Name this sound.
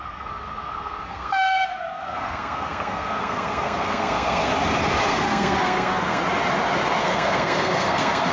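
freight train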